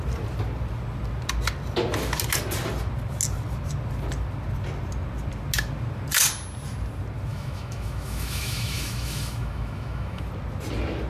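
Metallic clicks and clacks of a Ruger AR-556 rifle being handled and readied to fire, with one louder clack about five and a half seconds in. A steady low hum runs underneath.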